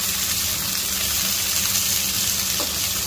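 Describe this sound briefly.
Green chillies sizzling as they fry in hot oil in a steel pan, stirred with a wooden spatula that scrapes and taps the pan now and then.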